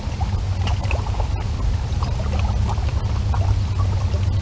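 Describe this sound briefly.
Water lapping against a bass boat's hull with a low steady rumble, and scattered small splashes and knocks as a bass is lifted aboard and handled on the deck.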